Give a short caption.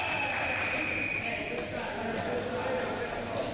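Rubber dodgeballs bouncing and smacking on a hardwood gym floor again and again, amid indistinct shouting and chatter from players, all echoing in a large gymnasium.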